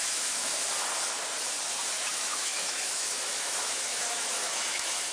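Packaging machine running: a steady, even hiss of machinery with a couple of faint clicks.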